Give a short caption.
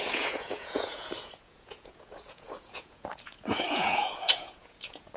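Close-miked chewing of a mouthful of rice and fish curry: many sharp, crunchy clicks from the mouth.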